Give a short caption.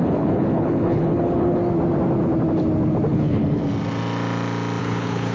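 Drag-race launch and full-throttle run of a Kawasaki ZX-14 motorcycle against a twin-turbo LS-powered Chevrolet Caprice.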